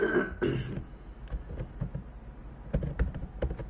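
A person clears their throat, then a scatter of computer keyboard keystrokes, most of them about three seconds in.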